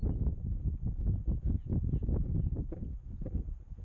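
Wind buffeting and rumbling on an action camera's microphone: a dense run of irregular low bumps that eases off near the end.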